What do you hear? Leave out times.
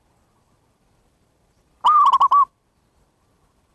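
Zebra dove (perkutut) calling.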